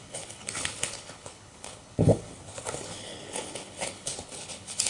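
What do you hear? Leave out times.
Tarot cards handled and shuffled by hand.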